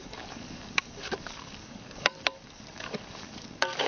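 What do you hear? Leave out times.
A metal utensil scrapes and clinks against a cooking pan in irregular strokes.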